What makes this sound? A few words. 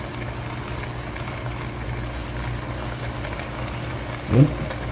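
sizzling food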